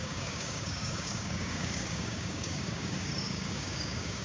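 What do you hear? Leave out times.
Steady background rumble of road traffic, with a few faint short high chirps over it.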